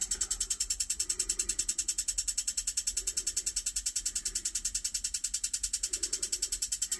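Rapid, steady clicking at about ten clicks a second from an Icom IC-756PRO III transceiver that will not power up. It keeps repeating instead of starting; the owner believes a failed diode is the cause.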